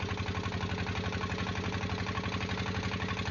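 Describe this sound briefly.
A small fishing boat's engine running steadily, with a rapid, even pulse.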